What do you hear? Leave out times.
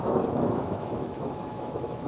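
Rolling thunder.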